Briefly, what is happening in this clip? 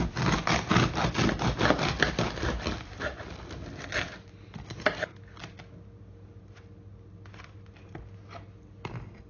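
Serrated bread knife sawing through a crusty round loaf on a wooden cutting board, in quick rasping back-and-forth strokes.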